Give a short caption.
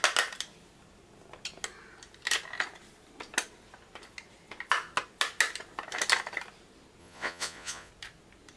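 Scattered plastic clicks and knocks from a hand-cranked pencil sharpener being handled and turned over.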